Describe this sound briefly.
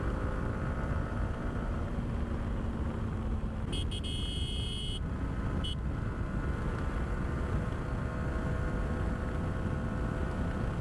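Yamaha R15 V4's single-cylinder engine cruising on the highway, its note drifting slowly up and down, under heavy wind rush on the microphone.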